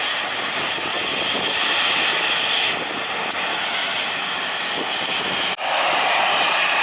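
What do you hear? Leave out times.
Steady jet engine noise from a LATAM Airbus A320 rolling along the runway after landing.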